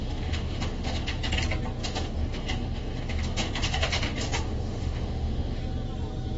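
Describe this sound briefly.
Typing on a computer keyboard.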